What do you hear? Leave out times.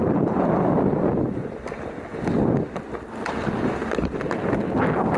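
Roller hockey play: skate wheels rolling and scraping on the rink surface, with sharp stick clacks scattered through.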